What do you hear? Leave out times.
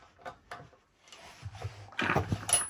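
.308 brass cartridge cases clinking and clattering as they are handled at the reloading bench, in scattered light knocks.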